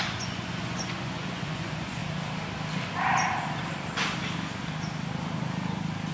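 Outdoor ambience among grazing deer: a low steady hum, a few faint high bird chirps and a couple of sharp clicks, with a short breathy rasp about two and a half seconds in.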